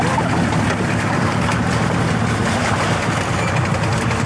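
Outboard motor of an inflatable rubber boat running steadily, a low even drone.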